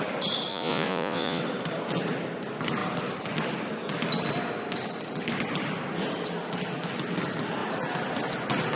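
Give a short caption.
Basketball game play: a ball bouncing on the court amid a steady crowd and player din, with many short high squeaks scattered throughout.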